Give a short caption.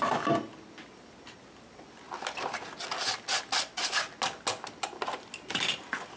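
Holes being drilled through a book cover with a chipboard template, and metal binder clips being handled.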